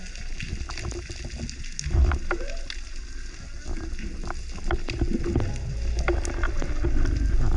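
Underwater sound picked up through a camera's waterproof housing while swimming along a reef: a low rumble of water moving over the housing, swelling about two seconds in and again in the second half, with sharp clicks and pops scattered throughout.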